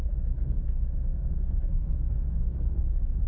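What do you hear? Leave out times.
Car driving on town streets heard from inside the cabin: a loud, steady low rumble of engine and road noise.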